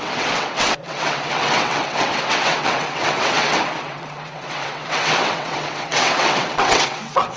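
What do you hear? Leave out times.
A large printed paper poster being ripped down and crumpled by hand: loud, continuous crackling and rustling of stiff paper, with sharp tearing snaps throughout.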